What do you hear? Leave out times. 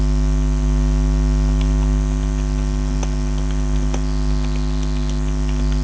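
Steady low electrical hum.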